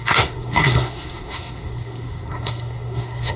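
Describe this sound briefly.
A few quick, sharp clicks and taps.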